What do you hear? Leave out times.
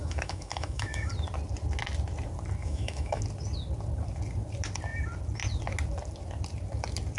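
Vervet monkeys chewing dry birdseed at close range, with frequent sharp cracks and crunches as the kernels break. Faint bird chirps in the background.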